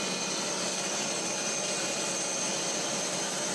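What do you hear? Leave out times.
Air bubble film machine running: a steady, loud mechanical noise with a thin high whine held throughout.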